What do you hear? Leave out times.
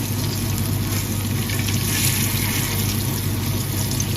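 Flour-coated chicken drumsticks frying in shallow oil in a frying pan: a steady sizzle and crackle that swells briefly a few times.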